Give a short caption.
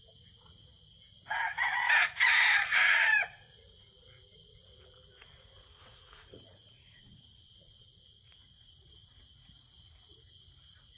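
Gamecock roosters crowing.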